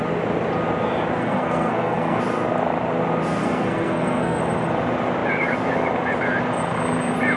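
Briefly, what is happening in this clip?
Heavy truck engine running steadily at constant speed, powering the crane boom that holds a wrecked car aloft on slings.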